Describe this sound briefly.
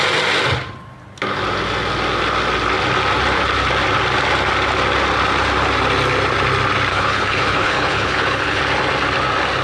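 350-watt personal blender running as it mixes thick chocolate cake batter.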